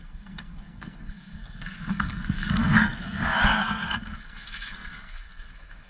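A drift gill net being hauled in by hand over the wooden side of a fishing boat, with water splashing and running off the net. The splashing is loudest around two and a half to three and a half seconds in, over a steady low hum.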